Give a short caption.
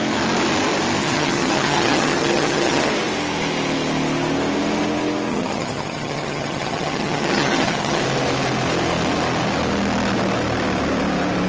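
Drag-racing motorcycle engines running loud and revving, the pitch rising and falling.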